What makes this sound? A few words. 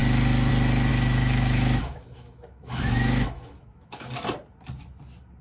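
sewing machine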